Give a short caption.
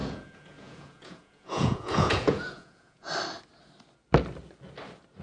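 Scattered knocks, rubs and clicks of objects being handled and bumped in a small room.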